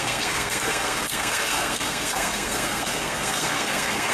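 A few light clicks and taps of kitchen utensils over faint room noise.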